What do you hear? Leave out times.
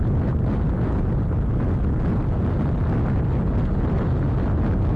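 Wind buffeting the microphone in a loud, steady rumble.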